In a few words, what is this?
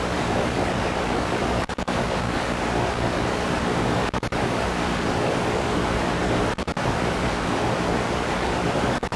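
radio static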